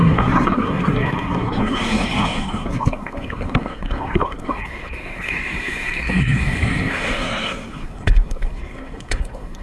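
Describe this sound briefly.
Underwater water noise picked up by a camera: bubbling and rushing that swells and fades.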